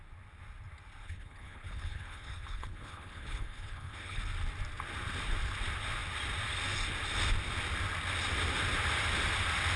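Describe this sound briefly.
Wind rushing over a body-worn camera's microphone and skis hissing through snow during a fast descent.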